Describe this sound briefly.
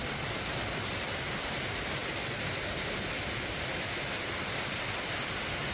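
Ocean surf breaking and washing up the beach: a steady, even rush with no separate events.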